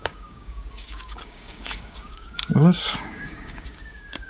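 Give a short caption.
Pliers clipping and twisting at the crush washer on a car's sump plug, a few sharp metal clicks and snips.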